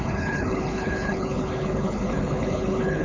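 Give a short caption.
DAF LF220 road sweeper with a Johnston VT651 sweeper body running, its engine and suction fan making a steady drone with a whine.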